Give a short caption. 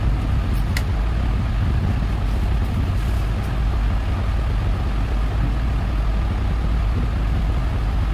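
Steady rumble of road traffic with a vehicle horn honking.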